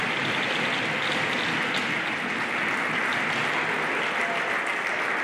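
Spectators applauding steadily at the end of a match, an even, continuous clapping.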